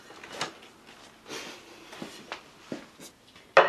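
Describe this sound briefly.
Sparse movement noises in a small, quiet room: knocks, clicks and rustling swells.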